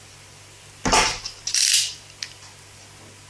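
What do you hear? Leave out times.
Hands handling wiring and small objects on a tabletop, in short rustling bursts.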